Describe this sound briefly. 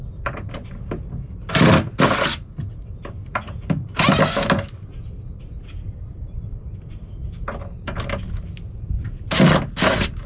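Cordless power driver running in about five short bursts on the screws of a wooden cabinet door's hinge, with small knocks and clicks from handling the door and hardware between bursts.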